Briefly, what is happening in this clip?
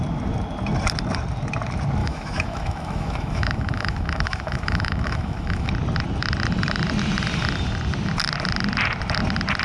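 Bicycle ridden over a brick-paved cycle path, heard from a camera on the bike.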